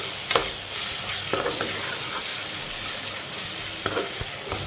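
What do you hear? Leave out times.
A steel spoon stirring and scraping through onion, capsicum and freshly added ground tomato frying in a non-stick kadai over a steady sizzle. The spoon knocks and scrapes against the pan at irregular moments.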